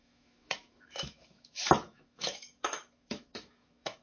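About nine short knocks and clinks of a glass, a bottle and a drink can being handled and set down on a table, the loudest about two seconds in.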